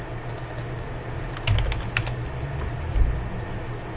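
Computer keyboard being typed on in short clusters of key presses, about half a second in, again about two seconds in and once more near the three-second mark, over a low steady hum.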